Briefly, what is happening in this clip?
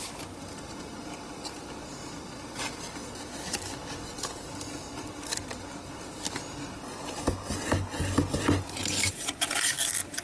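Thin printed cardboard box handled and folded by hand.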